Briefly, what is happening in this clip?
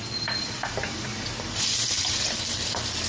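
Metal spoon scraping and clicking against a wok as minced garlic fries in oil.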